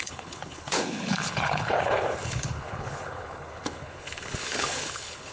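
A single shotgun shot, sharp and loud, about a second in, with a short echo trailing after it.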